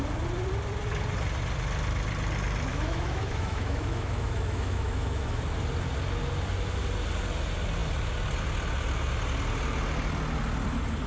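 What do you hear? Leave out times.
Vintage tractor engines running, one idling close by, while tractors drive through a shallow ford with water splashing around their wheels.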